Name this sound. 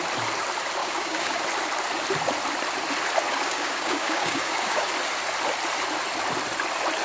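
stream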